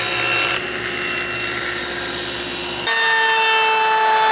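A low, steady hum, then about three seconds in a sanding drum starts a steady, higher motor whine with a hiss as a curved piece of wood is pressed against it to shape it.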